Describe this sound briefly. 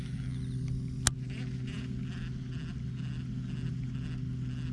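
A cast and retrieve with a fishing reel: a click.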